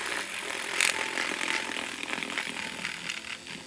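Handheld battery-powered milk frother running, its wire whisk spinning in milk in a small pitcher and whipping it to foam; a steady buzzing whir, briefly louder about a second in.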